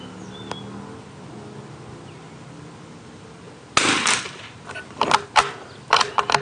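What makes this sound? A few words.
rifle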